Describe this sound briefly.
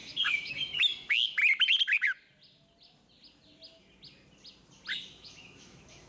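Red-whiskered bulbul singing.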